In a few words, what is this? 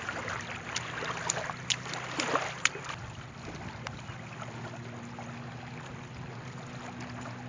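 wind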